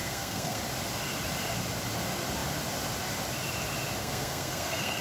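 Muddy floodwater rushing under a concrete bridge: a steady, even roar of fast-flowing water.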